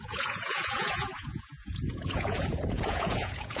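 Water splashing and sloshing around a landing net held at the surface with a pike in it, in two stretches with a short lull between.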